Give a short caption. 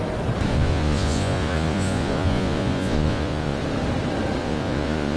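Steady city street noise with indistinct voices talking in the background and a few short knocks.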